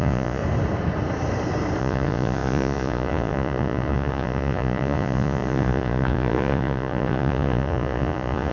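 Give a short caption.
Steady ride noise from a Segway Ninebot Max G2 electric scooter in motion: wind rushing over the microphone and the tyres rumbling over the trail, heaviest in the low end. A faint thin whine runs under it.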